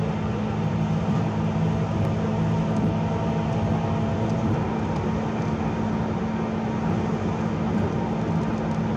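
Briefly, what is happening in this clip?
Express train's running noise heard from a passenger seat inside the car: a steady rumble of wheels on rails under a low hum.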